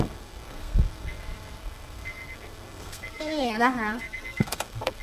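A car door opening with a low thump about half a second in, followed by the Honda Civic's door-open warning chime: a faint, high, rapid beeping that carries on. A few sharp clicks come near the end.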